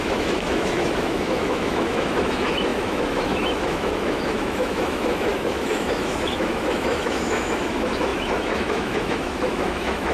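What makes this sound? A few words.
train wagons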